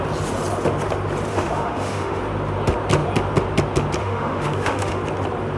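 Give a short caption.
Cardboard box being handled and its lid lifted off.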